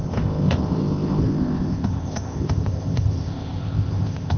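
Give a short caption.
Outdoor background of steady low rumble with wind buffeting the microphone.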